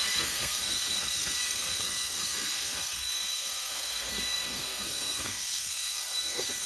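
Dyson V10 Animal cordless stick vacuum running with its crevice tool on car carpet: a steady rush of suction air with a high, even motor whine.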